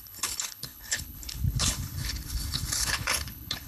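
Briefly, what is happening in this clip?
Irregular crackling and snapping, like material being crushed or broken.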